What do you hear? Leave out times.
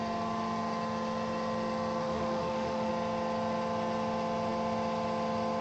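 Negri Bossi V480 injection molding machine's hydraulic pump and motor running through a cycle.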